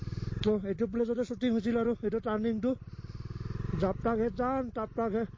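Motorcycle engine running as the bike rides along, getting louder twice as it picks up speed, with a man talking over it for most of the time.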